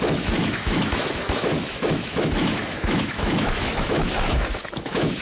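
Dense gunfire from several guns, shot after shot overlapping without a break.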